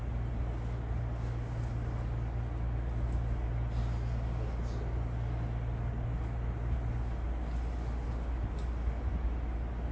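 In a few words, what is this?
machine hum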